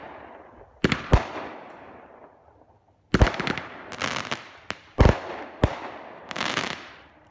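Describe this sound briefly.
A multi-shot aerial firework, the 'Demon' by Pyro Demon Fireworks, firing shot after shot.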